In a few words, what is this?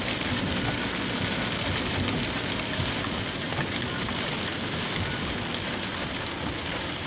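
rain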